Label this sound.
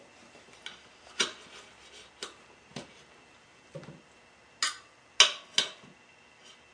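tire iron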